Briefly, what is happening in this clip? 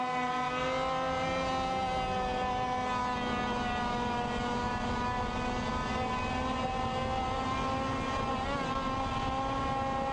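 800 cc two-stroke snowmobile engine launching hard from a standstill.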